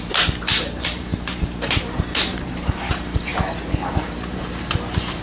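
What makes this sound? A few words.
clay slapping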